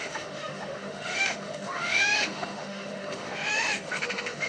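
Three short, pitched animal calls, with a quick rattle of clicks right after the last one.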